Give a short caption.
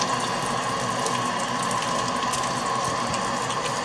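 Kitchen tap running into a stainless steel sink while hands are washed under the stream.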